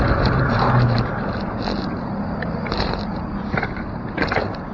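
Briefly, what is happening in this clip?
Wind rumbling on a bike-mounted camera's microphone, with tyre and road noise from a bicycle riding along a city street.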